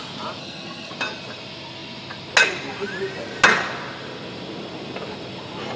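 Steel slitter blades and shims clinking and knocking against each other as they are handled on the knife shaft. There are small clicks, two loud sharp metal strikes about a second apart in the middle, and a ringing metallic clink near the end.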